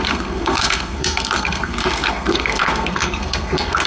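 Ice cubes clinking and knocking against a bowl and a spoon as a milky drink full of ice and watermelon cubes is stirred, with liquid swishing. The clicks come irregularly, several a second.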